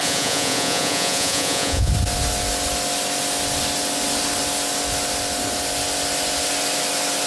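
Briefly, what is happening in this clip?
Pressure washer rinsing snow foam off a car's paintwork: a steady hiss of water spray over the even hum of the washer's pump motor.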